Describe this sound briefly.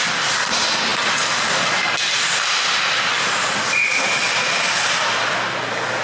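Hockey skates scraping and carving across the ice in a steady hiss, with sharp clacks of sticks and puck at the faceoff and several times during play.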